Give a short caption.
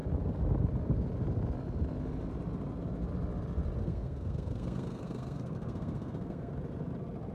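A column of classic two-stroke Lambretta scooters running at low speed and riding past one after another. A steady mix of small engines.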